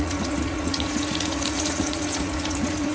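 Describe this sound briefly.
Breaded potato-chicken donuts deep-frying in hot ghee: a steady sizzle with fine crackles, over a steady low hum.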